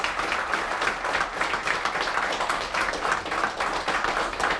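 Audience of a few dozen people applauding: dense, steady hand clapping.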